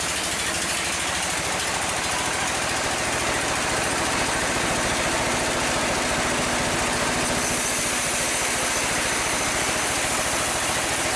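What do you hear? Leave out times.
Sawmill saw running continuously at a steady, loud level while cutting mahogany timber that is pushed through by hand.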